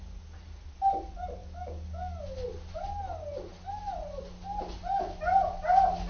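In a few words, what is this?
puppy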